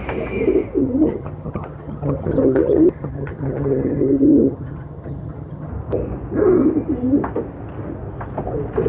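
Domestic pigeons cooing: a run of low coos, roughly one a second, with a longer pause midway.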